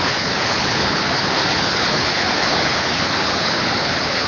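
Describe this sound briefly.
Saptakoshi (Koshi) River in flood, its turbulent brown water rushing and churning: a loud, steady roar of floodwater.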